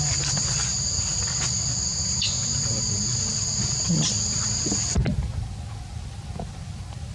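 Insects shrilling steadily in two high, level tones over a low rumble. The shrill cuts off abruptly with a sharp click about five seconds in, leaving a quieter background.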